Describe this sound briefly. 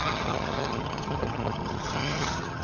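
1/5-scale radio-controlled trucks running, their motors revving up and down in short rising-and-falling swells over a low rumble.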